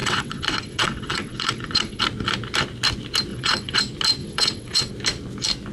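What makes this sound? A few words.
screwdriver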